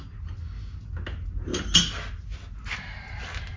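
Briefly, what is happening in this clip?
Metal clicks and knocks of a Ford 9-inch differential's pinion support being handled and seated in the center section.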